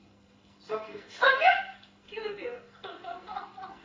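Excited voices and laughter breaking out about a second in, with a couple of loud high-pitched cries, over a steady low electrical hum.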